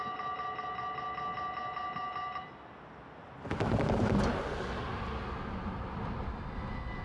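Dutch level-crossing bell ringing steadily while the barriers rise, and stopping about two and a half seconds in. About a second later there is a brief loud burst of clattering noise, followed by a steady low rush.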